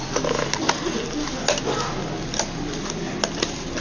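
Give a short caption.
Fingers prying the rubber bumper sleeve off an ADATA HD330 portable hard drive: scattered sharp clicks and taps of nails and rubber against the hard plastic shell.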